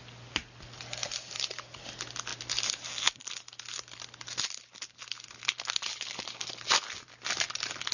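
A 2002 Bowman baseball card pack's wrapper being torn open and crinkled by hand, a dense run of sharp crackles and rips.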